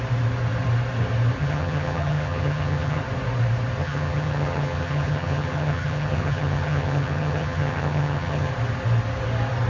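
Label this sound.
ferry engine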